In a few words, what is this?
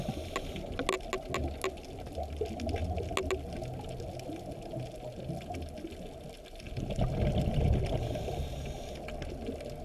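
scuba bubbles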